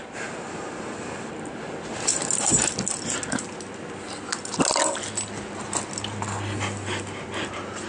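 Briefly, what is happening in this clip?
Husky making small whimpering and mouth noises close by.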